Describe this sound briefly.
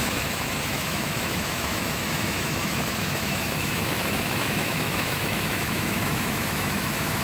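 Reinforce soybean thresher running steadily under load while threshing soybeans: a constant, even machine drone with a low engine hum beneath it.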